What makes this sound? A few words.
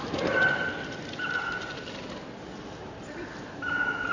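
call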